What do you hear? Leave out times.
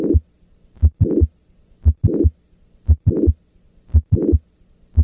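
Heart sounds of mitral valve prolapse heard through a stethoscope at the apex.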